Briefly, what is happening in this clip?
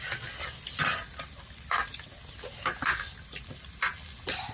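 Eating sounds: scattered sharp clicks and smacks of people chewing and pulling apart grilled chicken, with occasional clinks of dishes and cutlery.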